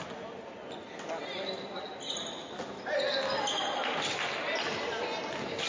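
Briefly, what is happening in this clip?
Basketball bouncing on a hardwood gym floor during play, with voices of players and spectators calling out throughout, all echoing in a large gymnasium.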